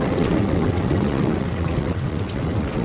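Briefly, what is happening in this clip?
Steady rain falling.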